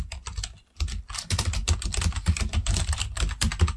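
Fast typing on a computer keyboard: a dense run of keystrokes, each with a dull thud, with a short pause about a second in.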